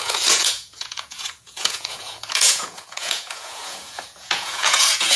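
A cardboard retail box and its clear plastic blister tray being opened and slid apart by hand: irregular crinkling and rustling, with sharp crackles now and then.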